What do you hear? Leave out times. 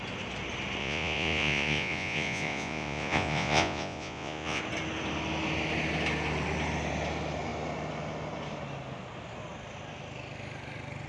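Heavy trucks passing on the road. A hiss of tyres and engine swells as an empty dump truck goes by.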